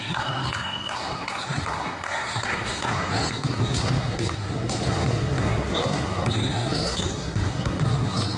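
Gym court sounds: a basketball bouncing on the hardwood floor at irregular intervals, short sneaker squeaks, and a low murmur of voices.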